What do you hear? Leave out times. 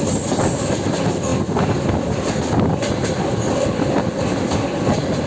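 Passenger train running steadily behind a ChME3 diesel shunting locomotive, heard through an open coach window: a loud, continuous rumble of wheels on rail with clattering over the joints.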